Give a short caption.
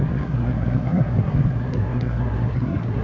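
Cabin noise inside a JR Central N700A Series Shinkansen car as it pulls into a station: a steady low rumble of wheels on rail and running gear, with a faint steady hum above it.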